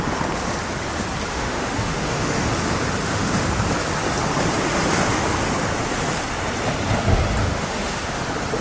Soundscapes > Nature
Sea waves crashing rocks calm, distant seagull
rocks, sea, seashore, water, waves